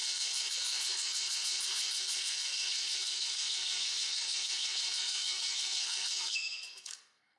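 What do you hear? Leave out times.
Scroll saw (fretsaw machine) with its blade rapidly pumping up and down, cutting the fretwork pattern of an accordion grille. It is loud and steady.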